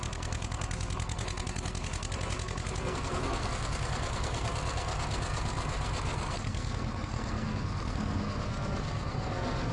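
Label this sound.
tractor engine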